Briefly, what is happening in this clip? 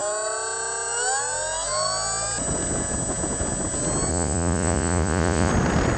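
Electric RC model airplane's brushless motor and propeller heard from the onboard camera.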